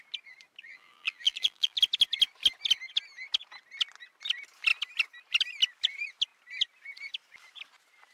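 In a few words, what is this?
bird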